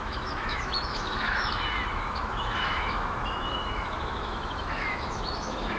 ratingen, frommeskothen, waldfriedhof 01
auf dem friedhofgelände mittags, krähen und andere vögel, gleichmässiges verkehrsschwellen der nahe liegenden autobahn 44, flugzeugüberflug
soundmap nrw
- social ambiences, topographic field recordings